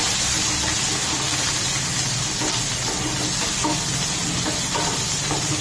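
Boiled potato cubes frying in mustard oil in a kadhai, with a steady sizzle. A wooden spatula stirs and scrapes through them, giving a light knock every second or so.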